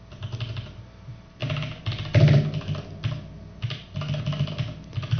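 Typing on a computer keyboard: irregular runs of keystrokes with short pauses between them, as text is entered and edited in a code editor.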